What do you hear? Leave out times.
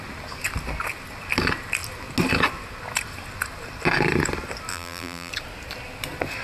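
Metal spoon clicking and scraping against a plastic food container while scooping rice and pork, mixed with close-up biting and chewing.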